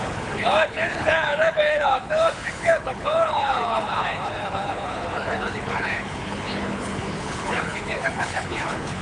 Changshou St., Sanchong Dist., New Taipei City - In the market
in the traditional market
Sony Hi-MD MZ-RH1 +Sony ECM-MS907